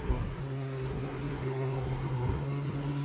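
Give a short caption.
Boat engine running steadily under way, a constant low hum over a steady rushing noise.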